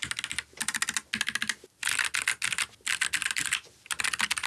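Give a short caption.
Steady typing on low-profile mechanical keyboards, a dense stream of key clacks.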